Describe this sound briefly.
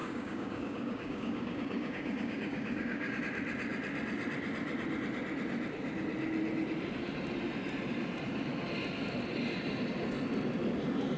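Three-rail O-gauge model trains running on a layout, wheels rumbling and clicking along the track.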